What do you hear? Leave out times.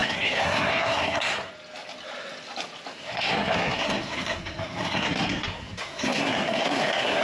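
Metal clinking and rattling from the chains and steel frame of a loaded engine crane as it moves a hanging cast-iron V8 and transmission, with a scraping rumble between the clanks.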